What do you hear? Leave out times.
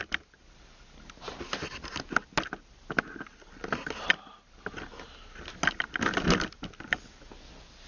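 Camera handling noise: a string of sharp knocks and clicks with scraping and rustling in between, as the camera is moved and set down in a new spot, cloth brushing against it at times.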